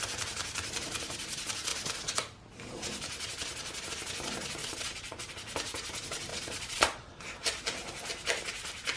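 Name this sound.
sandpaper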